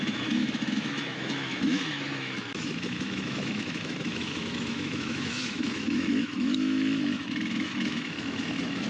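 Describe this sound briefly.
Husqvarna off-road dirt bike engine being ridden hard along a rough trail, its pitch rising and falling again and again as the throttle is opened and shut, heard close from the rider's seat.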